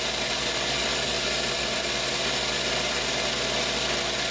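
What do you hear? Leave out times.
Craftsman bench belt sander running steadily while narrow leather strips are held against the moving belt.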